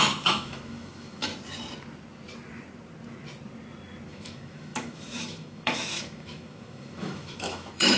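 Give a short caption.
A metal spoon clinking against a glass and steel pans while rose syrup is spooned into the glass. The sharp clinks are spread out.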